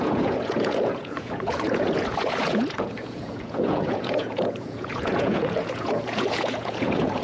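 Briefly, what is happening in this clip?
Irregular splashing and knocking of water and gear at a fishing kayak as a hooked fish is brought in, with wind on the microphone.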